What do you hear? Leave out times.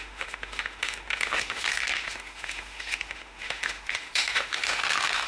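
Plastic snack packet crinkling and crackling as it is handled, with crunching of crisps being eaten.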